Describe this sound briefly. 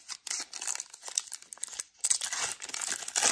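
Wrapper of a Topps Gypsy Queen baseball card pack being torn open and crinkled by hand.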